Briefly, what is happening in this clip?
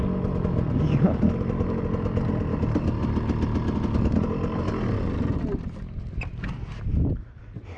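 Off-road motorcycle engine running under way and revving.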